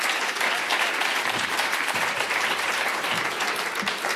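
Audience applauding, a steady even clapping.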